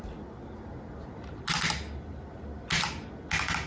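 Keys on a computer keyboard's numeric keypad being pressed, used as Windows Mouse Keys to move and click the cursor. There is a quick group of clicks just under two seconds in, a single click about three seconds in, and a few more just after.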